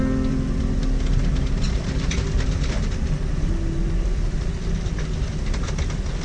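Steady low rumble of a small expedition ship, the Spirit of Enderby, heard from inside its bridge while it pitches through heavy seas, with scattered faint clicks and knocks over it.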